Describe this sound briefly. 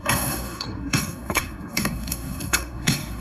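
Wooden rolling pin rolling out dough on a work surface.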